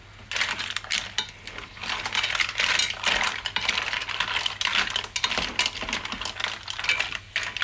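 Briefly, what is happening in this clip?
Mussel shells clicking and clattering against each other and the sides of an enamel pot as they are stirred with a wooden spatula.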